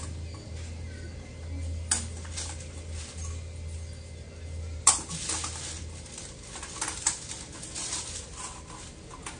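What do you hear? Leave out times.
Scattered rustling and sharp light clicks from hands handling a plastic bag and small decorations.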